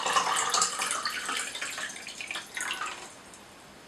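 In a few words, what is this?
water pouring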